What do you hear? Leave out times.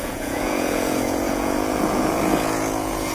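ATV engine running under throttle while riding over snow, its pitch rising and falling as the revs change.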